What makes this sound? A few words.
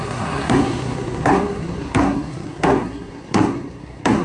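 hammer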